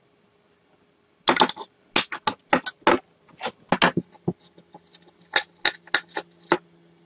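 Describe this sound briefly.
Irregular small clicks and metallic clinks of a hard drive being taken apart by hand: a screwdriver working screws in the open drive case, with tools and loose screws knocking on a wooden tabletop.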